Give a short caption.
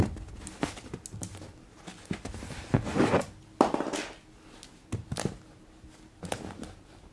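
Long fingernails scratching and tapping on fabric sofa upholstery in short, irregular strokes and clicks.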